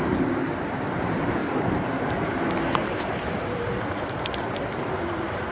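Steady outdoor noise: wind on the microphone with a faint low hum underneath, and a few light ticks partway through.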